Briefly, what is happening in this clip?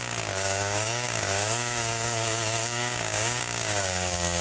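Large Stihl chainsaw running at full throttle as it bucks through a big white pine log, its pitch wavering as the chain loads up in the cut.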